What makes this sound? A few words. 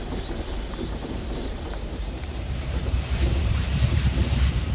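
wind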